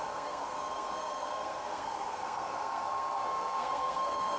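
Longer B1 30 W diode laser cutter running a multi-pass cut through thick wood: a steady rush of air from its air assist and fans, with a steady whine over it.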